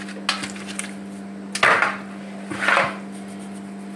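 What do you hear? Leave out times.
Black pepper being ground or shaken onto raw pork ribs.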